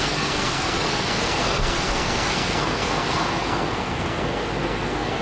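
A steady hiss of noise that does not change, with one short knock about one and a half seconds in.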